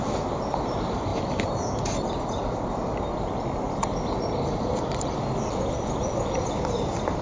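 Outdoor ambience: a steady low background rumble with faint, sparse bird chirps and a few small clicks.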